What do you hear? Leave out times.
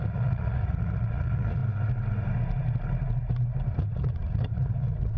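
Arctic Cat Wildcat Sport side-by-side's twin-cylinder engine running under load on a rough trail, heard from the cab, its revs rising and falling again and again with the throttle.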